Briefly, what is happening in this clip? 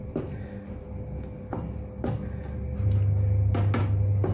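Wooden spoon stirring diced apples in sugar syrup in a stainless steel saucepan, with scattered light knocks of the spoon against the pot.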